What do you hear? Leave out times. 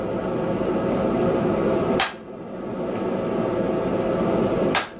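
Blacksmith's hand hammer striking a handled tool held on a glowing block of wrought iron on the anvil.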